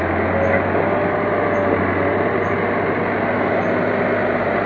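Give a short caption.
Diesel engines of a hydraulic excavator and a loaded dump truck running steadily while soil is dumped into the truck's steel bed.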